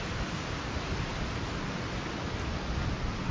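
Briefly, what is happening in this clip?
Steady, even rushing noise of a small stream's flowing water.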